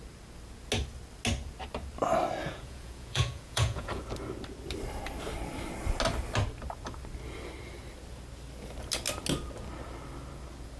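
Click-type torque wrench working on battery terminal nuts: sharp metal clicks, in pairs about half a second apart, three times, then three quick clicks near the end, with a short rustle about two seconds in.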